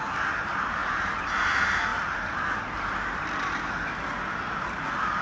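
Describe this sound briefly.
A large flock of crows calling together, many overlapping caws merging into a continuous din.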